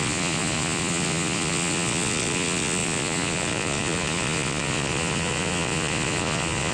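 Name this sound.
motorcycle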